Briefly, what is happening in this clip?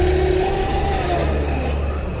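A small electric motor whining.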